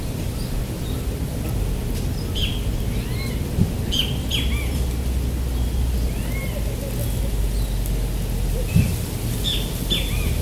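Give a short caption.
Outdoor ambience of small birds chirping.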